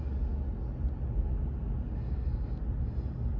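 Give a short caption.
Car cabin noise while driving: a steady low rumble of engine and tyres on the road, with a few faint clicks.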